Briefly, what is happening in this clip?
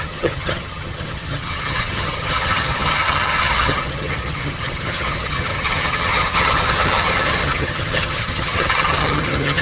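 Skis sliding and scraping over groomed snow under a low wind rumble on the microphone, with louder hissing swells of edge scrape several times, as on the turns.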